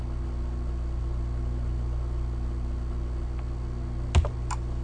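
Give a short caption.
Computer mouse clicks over a steady low hum and fan noise.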